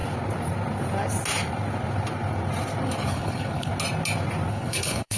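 Metal spatula clicking and scraping against an iron tawa as flatbreads are turned, a few sharp clicks over the steady rush of the gas burner; the sound drops out briefly near the end.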